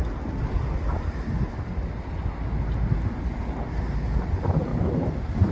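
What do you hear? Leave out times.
Wind buffeting the microphone: an uneven, low rumbling noise.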